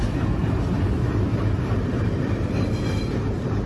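Indian Railways diesel locomotive running close by: a steady low engine rumble mixed with the noise of its wheels on the rails.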